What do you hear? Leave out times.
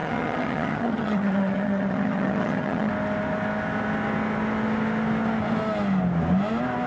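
Peugeot 106 race car's engine heard from inside the cabin, held at high revs for long stretches. Its pitch drops sharply and climbs back several times as the driver brakes, blips and changes gear for corners.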